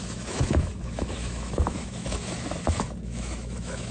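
Clear plastic wrapping crinkling and rustling as a hair-straightener brush is handled in its bag, with a few sharp knocks and clicks, the loudest a little under two seconds in.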